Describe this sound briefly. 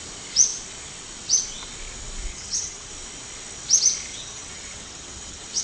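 Outdoor forest ambience: a steady high insect drone.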